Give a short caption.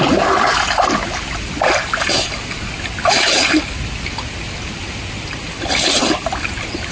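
Water sloshing and splashing in irregular short bursts as a person wades chest-deep through a river, pushing his arms through the water.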